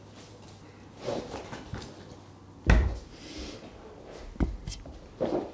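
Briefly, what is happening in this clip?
Beer being poured slowly from a can into a tilted glass, faint liquid trickling and fizzing.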